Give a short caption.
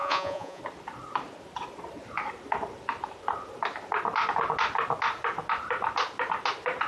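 Metal spoon clinking against a drinking glass while stirring spiced buttermilk.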